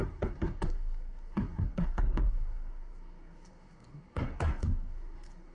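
A quick series of sharp knocks against a tabletop, in three bursts of four or five strokes each, with a dull thud carried through the table under them.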